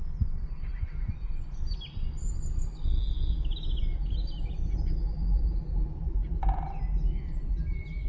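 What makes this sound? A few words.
birds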